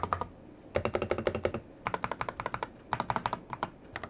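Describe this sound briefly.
Typing on an Epomaker Brick 87 mechanical keyboard fitted with Gateron Pro Yellow 2.0 linear, factory-lubricated switches: rapid runs of keystrokes in bursts, broken by brief pauses.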